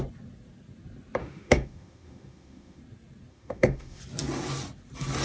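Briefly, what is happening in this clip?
Punch needle stabbing through fabric stretched tight on a frame.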